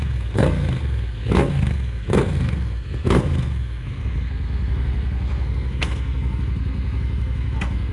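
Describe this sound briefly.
Honda X-ADV's 745 cc parallel-twin engine through a Termignoni full exhaust.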